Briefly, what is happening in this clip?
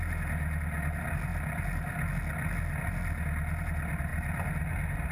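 2011 Yamaha R1's crossplane inline-four engine idling steadily.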